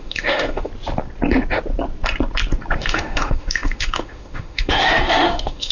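Close-miked biting and chewing of braised pork knuckle skin and meat: many short clicks and mouth smacks, busier for about a second near the end.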